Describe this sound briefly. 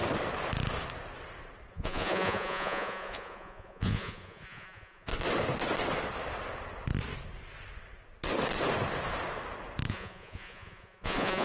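A consumer fireworks cake firing brocade crown shells.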